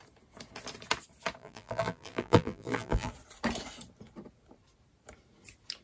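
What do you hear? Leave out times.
Ethernet and power plugs being pushed into the ports at the back of an Apple AirPort Extreme router: scattered clicks and knocks of plastic connectors and hands handling the plastic case.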